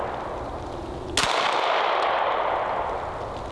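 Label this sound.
pistol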